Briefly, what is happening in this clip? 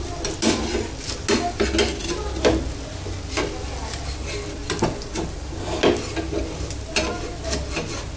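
Steel spatula scraping and tapping against a dosa pan while spreading egg over the cooking dosa, in irregular clicks and scrapes.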